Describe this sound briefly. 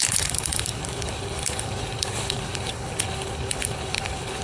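A gray squirrel foraging in a tray of birdseed.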